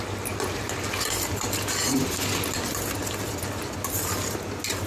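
A spatula stirring tomato and onion masala in a pressure cooker, knocking and scraping against the metal pot in a handful of irregular clicks, with a faint sizzle of the frying paste underneath.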